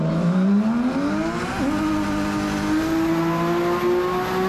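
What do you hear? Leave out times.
Twin-turbo Toyota 2JZ inline-six in a land-speed streamliner on a hub dyno, pulling through the gears.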